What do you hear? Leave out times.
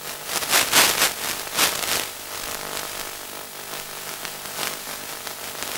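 Hissing static on an analog FPV video receiver's audio channel.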